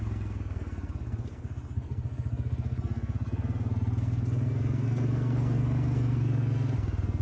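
Four-wheel-drive vehicle's engine running as it drives slowly, a steady low hum that grows louder through the middle and changes tone about seven seconds in.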